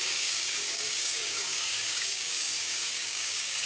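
Chickpeas sizzling steadily as they fry in ghee and spice masala in a wok, stirred with a spatula.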